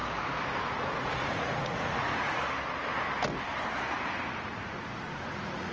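Steady road-traffic noise, with a single short knock a little past halfway.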